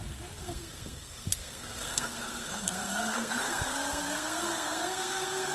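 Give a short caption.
Zipline trolley pulleys whining along the steel cable as a rider goes down the line.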